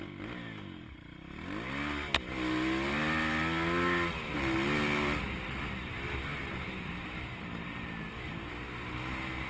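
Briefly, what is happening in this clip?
Pit bike's small single-cylinder engine pulling along a dirt trail, heard close up from the rider's helmet. The pitch rises and falls with the throttle.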